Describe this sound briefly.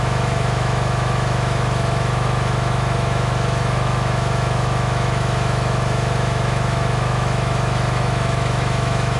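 Kohler engine of a Toro LX460 lawn tractor running steadily at a constant speed.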